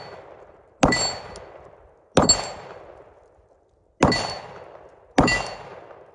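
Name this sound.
pistol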